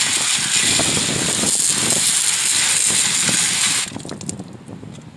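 Garden hose spray nozzle jetting water onto crystals and rocks lying on a wire-mesh screen: a steady hiss and spatter that cuts off suddenly about three-quarters of the way through.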